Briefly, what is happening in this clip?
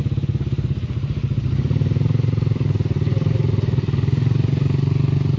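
Small motorcycle engine running steadily, a low, even pulse at a fairly constant level.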